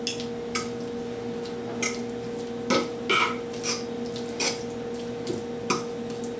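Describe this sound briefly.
A metal fork and spoon clink and scrape against a ceramic plate while spaghetti is twirled in a creamy bean sauce.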